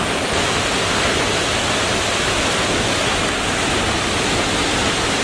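Shiraito Falls pouring steadily: an even, unbroken rush of falling water.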